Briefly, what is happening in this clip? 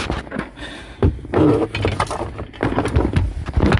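Hands working a wire loose from its plastic clip under a steering column.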